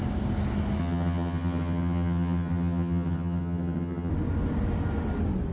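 John Deere combine with a draper header running through standing grain: a steady engine drone with a strong low hum that sags slightly near the end.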